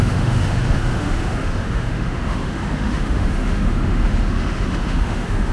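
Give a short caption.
Street traffic.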